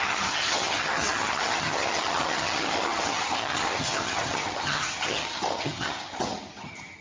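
Audience applauding, a dense patter of many hands clapping that starts suddenly and dies away over the last couple of seconds.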